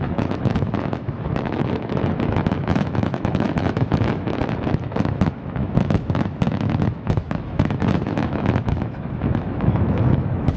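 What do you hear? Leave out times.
Fireworks display.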